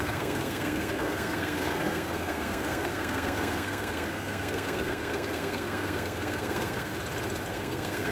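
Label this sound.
boat engine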